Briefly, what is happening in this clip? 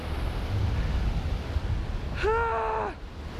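Ocean surf washing over rocks, with wind on the microphone.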